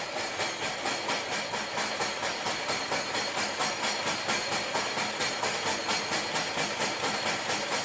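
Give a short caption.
Vertical milling machine face milling a metal workpiece held in a vise.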